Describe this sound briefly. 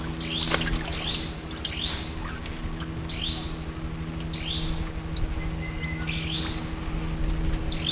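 A bird calling over and over with short chirps that sweep upward in pitch.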